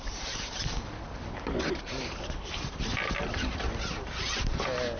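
Rustling and scraping handling noise with a few light knocks.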